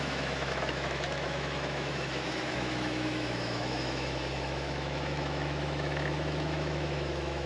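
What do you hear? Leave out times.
Engine of a lifted Jeep Cherokee XJ on mud tyres, revved up and down as it works through deep mud.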